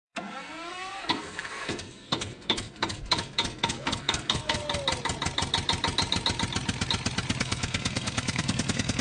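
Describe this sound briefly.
An engine starting up and running.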